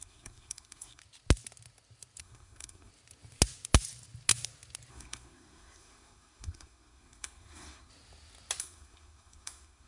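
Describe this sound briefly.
Cedar kindling and paper burning in a wood stove, crackling with many irregular sharp snaps and pops.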